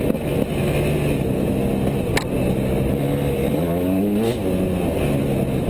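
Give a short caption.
2010 Gas Gas EC enduro motorcycle engine running under load on a trail ride. Its pitch rises and falls repeatedly as the throttle opens and closes and the gears change.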